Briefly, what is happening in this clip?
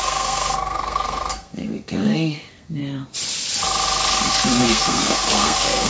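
Airbrush compressor running with a steady hum and a hiss of air through the airbrush, set to 30 psi.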